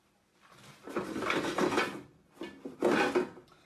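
Air fryer drawer and basket being handled and slid shut: two scraping, rattling stretches a little over a second apart, the second louder with a knock in it.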